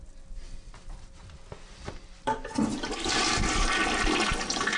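A few faint drips, then about two and a half seconds in a toilet flushes: a sharp click followed by a loud rush of water into the bowl that keeps going.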